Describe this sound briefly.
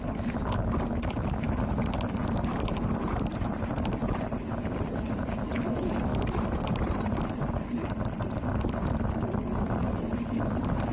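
Specialized Rockhopper Comp mountain bike descending a dirt trail: a steady rushing rumble of tyres and wind on the microphone, with a low hum throughout and scattered clicks and rattles from the bike over rough ground.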